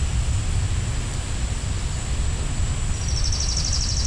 Grass Lake Sanctuary - Pond Sounds 2
Sitting on the dock, tree leaves and animal sounds...